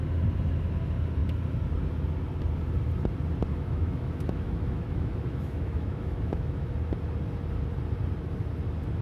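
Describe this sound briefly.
Steady low rumble of tyre and road noise from inside a moving car's cabin at highway speed.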